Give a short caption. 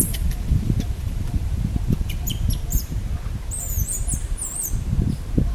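Wind rumbling on the microphone, with small birds giving high, twittering chirps in several short bursts.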